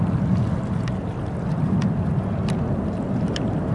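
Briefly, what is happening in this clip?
Boeing 777's twin jet engines passing on final approach: a steady low rumble that swells and eases, with a faint steady whine above it.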